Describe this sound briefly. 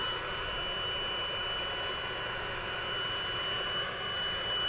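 Handheld leaf blower running steadily at full blast, a continuous rushing of air with a steady high whine, aimed at a small hovering quadcopter in a wind test.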